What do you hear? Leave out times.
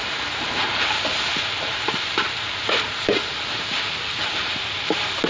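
Rice and vegetables sizzling in a hot steel wok while being stir-fried, with a metal spatula knocking and scraping against the wok.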